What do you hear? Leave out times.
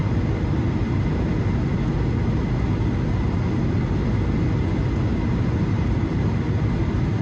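Steady cabin noise of a Boeing 737-800 in flight, heard from a window seat: a low, even rumble of the CFM56-7B engines and airflow, with faint steady tones above it.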